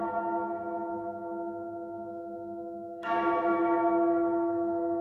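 A large bell tolling twice, about three and a half seconds apart. Each stroke rings with several tones at once and slowly fades, as the opening of a heavy metal backing track.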